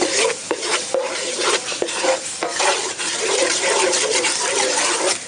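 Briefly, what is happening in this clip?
Sauce with chopped garlic bubbling and sizzling in a nonstick frying pan while a wooden spatula stirs and scrapes through it, with constant crackling and frequent sharp ticks.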